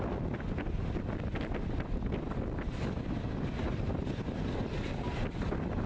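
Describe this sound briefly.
Loaded coal hopper cars of a long freight train rolling steadily past, wheels clattering on the rails, with wind buffeting the microphone.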